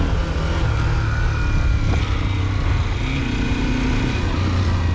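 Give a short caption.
Off-road motorcycle engine running for the whole stretch, its revs rising and falling again and again as the throttle is opened and closed.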